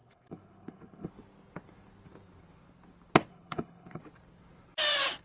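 Plastic front cowl of a motorcycle being handled and pressed into place, with light clicks and taps and one sharp snap about three and a half seconds in. Near the end, a cordless impact driver gives two short bursts driving the panel's bolts.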